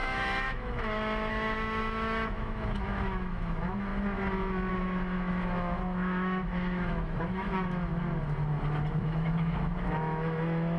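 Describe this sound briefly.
A Honda race car's four-cylinder engine under hard driving, heard from inside the stripped cabin.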